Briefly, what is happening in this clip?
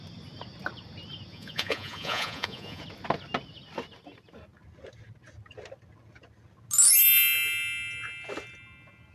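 Soft scattered clicks and handling rustles.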